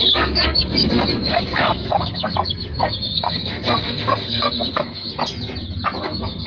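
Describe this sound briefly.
Ten-day-old desi chicks peeping.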